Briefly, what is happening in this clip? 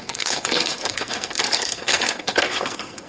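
Packaging crinkling and rustling as it is handled and opened.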